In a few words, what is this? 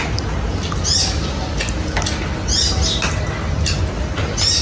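lotus seeds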